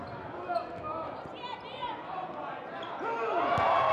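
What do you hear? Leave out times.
A basketball dribbling on a hardwood gym floor, with sneakers squeaking, over a murmuring crowd.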